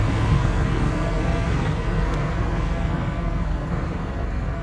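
Loaded CSX coal train passing, a steady rumble that slowly fades as it draws away, heard from inside a car.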